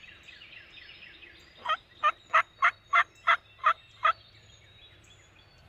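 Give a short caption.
Wild turkey yelping: two runs of about ten evenly spaced, loud notes.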